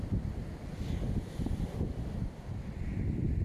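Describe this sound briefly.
Surf breaking and washing up a sand-and-shingle beach, with wind rumbling on the microphone in gusts.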